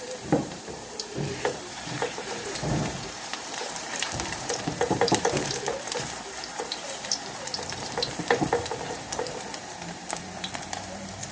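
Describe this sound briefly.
Snail-and-egg omelette batter sizzling as it fries in oil in a wok, with a spatula scraping and tapping against the pan and a steel bowl now and then.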